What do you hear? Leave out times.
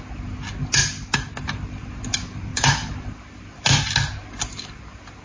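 Lock-picking tools clicking and scraping irregularly in a Master Lock 9140 padlock's pin-tumbler keyway as it is picked, with a faint steady low hum beneath.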